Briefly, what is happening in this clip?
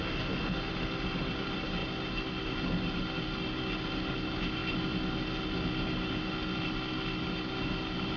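Dafra Super 50cc motorcycle's small engine running steadily at cruising speed on the highway, with road noise.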